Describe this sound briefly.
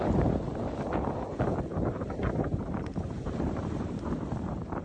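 Geyser erupting.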